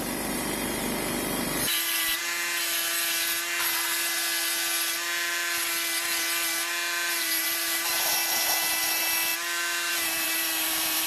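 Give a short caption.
Bench grinder running with a steady hum while a brass bell is held against its spinning wire wheel, the bristles scratching and rasping over the metal.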